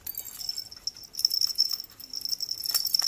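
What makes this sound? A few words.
insect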